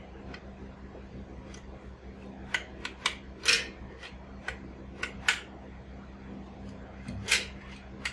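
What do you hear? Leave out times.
Manual caulking gun clicking as its trigger is squeezed to push out construction adhesive. The sharp, short clicks come at uneven intervals, sometimes two or three close together.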